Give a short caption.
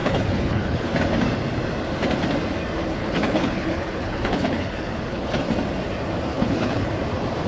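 Freight train cars rolling past at speed, steel wheels clicking steadily over the rail joints with a constant rumble underneath.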